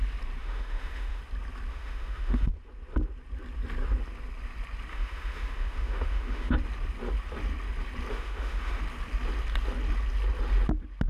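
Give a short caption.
Wind buffeting the microphone with a heavy low rumble, over water rushing and slapping against the hull and outrigger floats of a Hobie Tandem Island sailing kayak under sail.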